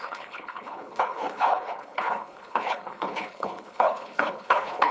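A spatula scraping and scooping fried potatoes out of a skillet in short repeated strokes, about two a second, over the faint sizzle of eggs frying in a pan.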